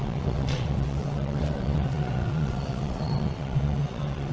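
Inside a moving Toronto subway car (TTC T1 train) pulling into a station: a steady rumble of wheels and running gear. Faint thin whine tones come in during the second half.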